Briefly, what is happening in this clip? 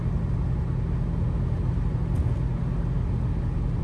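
Catless, straight-piped 2015 Ford Taurus Limited cruising at a steady speed: a continuous low exhaust drone mixed with road noise, with no revving or pops.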